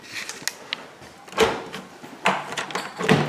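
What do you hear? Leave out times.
Footsteps on a hard hallway floor.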